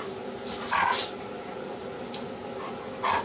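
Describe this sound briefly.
A Jack Russell–Shih Tzu mix puppy and a Golden Retriever–Husky mix play-fighting.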